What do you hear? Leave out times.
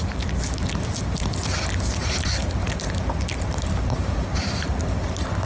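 Pekingese dog gnawing and chewing a hard chew stick: a steady run of small, irregular crunching clicks and mouth sounds, fairly faint.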